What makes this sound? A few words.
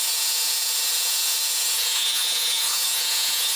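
hairdryer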